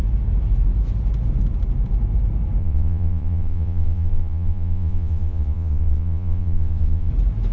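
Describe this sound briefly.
Car driving at a steady pace: continuous low road and engine rumble, with a few faint ticks over it.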